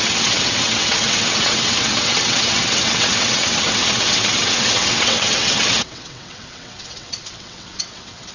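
Pot sticker dumplings sizzling in oil in a frying pan, a steady hiss that cuts off suddenly about six seconds in. After that come a few light clicks of chopsticks lifting dumplings onto a plate.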